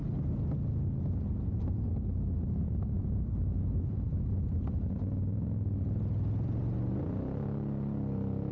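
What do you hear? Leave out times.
Off-road vehicle engine running under way on a trail.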